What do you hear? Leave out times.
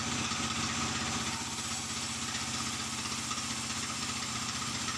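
Powered sawmill saw running steadily and ripping a long albasia (sengon) log lengthwise, its engine drone under a dense cutting hiss that shifts in tone a few times as the log is fed through.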